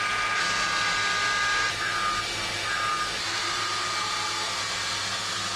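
Carbide end mill in a CNC mill cutting 15-5 stainless steel on a finishing pass: a steady high whine over a hiss, dipping slightly and shifting pitch about two seconds in.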